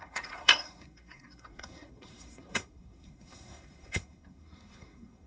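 Zippo lighter being handled and lit: the insert goes back into its case, the hinged metal lid is flipped open and the flint wheel struck. Three sharp metallic clicks, the loudest about half a second in, with light rustling between.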